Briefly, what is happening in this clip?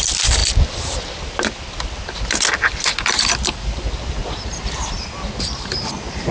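Keys jingling and clicking as the ignition key of a KXD 701 49cc mini dirt bike is handled and turned in its switch.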